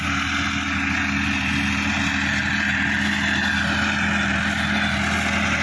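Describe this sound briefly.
Sonalika DI-50 RX tractor's diesel engine running steadily under load while tilling a stubble field, growing louder as it approaches and passes close.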